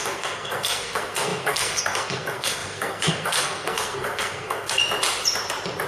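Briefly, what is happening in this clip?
Table tennis rally.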